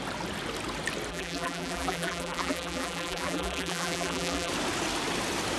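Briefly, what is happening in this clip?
Shallow rocky creek flowing over stones: a steady, even trickling rush of running water.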